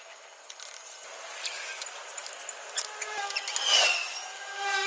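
Metal spoon scraping and clicking against a small ceramic bowl a few times, with faint high-pitched calls from a baby monkey.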